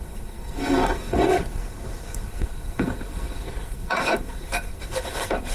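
Handling noise from a large old loudspeaker's metal frame as it is lifted and turned over by hand: rubbing and scraping, with a few knocks and a sharp tap near the end.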